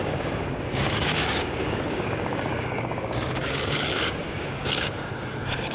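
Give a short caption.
The Fokker Dr.I triplane's 1917 Oberursel rotary engine running as the plane flies past.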